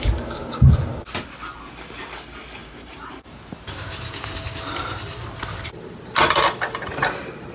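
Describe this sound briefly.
Manual toothbrushes scrubbing teeth in rhythmic back-and-forth strokes.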